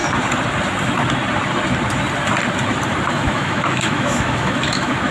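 Scattered light clicks and taps of small plastic toys being handled, about half a dozen spread irregularly, over a steady background noise.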